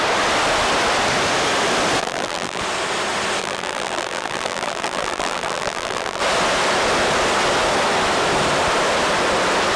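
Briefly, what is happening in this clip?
Steady rush of floodwater across a flooded street.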